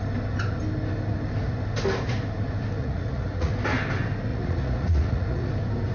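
Stainless steel pot of stew boiling on a gas burner with a steady low rumble. A metal ladle scrapes against the pot twice, followed by a single low thump.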